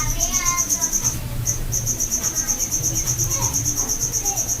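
Steady, high-pitched pulsing insect trill, breaking off briefly about a second in and then resuming.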